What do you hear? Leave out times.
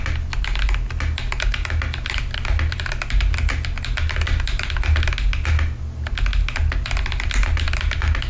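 Fast, continuous typing on an Akko ACR64 mechanical keyboard with Akko Ocean Blue switches lubed with Krytox 205g0, an FR4 plate, stock foam and Fog OEM-profile keycaps, broken by a few short pauses.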